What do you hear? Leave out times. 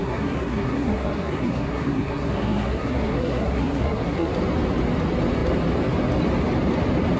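Loud, steady rumble and hiss of high-speed trains standing at a station platform.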